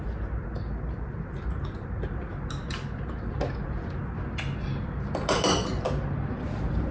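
Metal fork clinking against a small glass bowl of canned peaches: a few light clinks, then a louder cluster of glass-and-metal clatter about five seconds in.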